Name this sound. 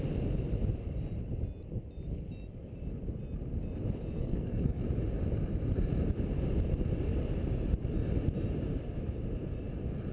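wind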